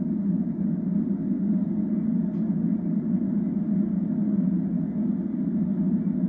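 Steady low rumble with a light hiss, coming from a TV speaker that is playing a rocket launch webcast between narration lines.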